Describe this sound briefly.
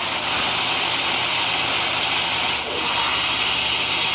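Mazak SQT 250MY CNC turning center running, a steady loud whirring noise with a thin high whine that comes and goes several times.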